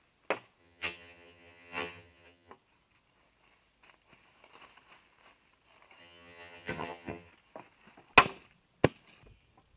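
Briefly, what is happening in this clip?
Sharp wooden knocks and chops as wooden poles are cut and handled: about seven separate strikes.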